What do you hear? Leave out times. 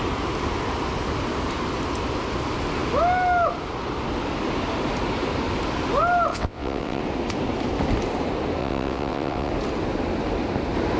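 Steady rush of a waterfall.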